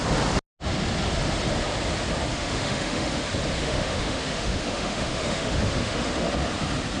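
Waterfall plunging onto rock, a steady rushing of water with no change in pitch, broken by a short total dropout about half a second in.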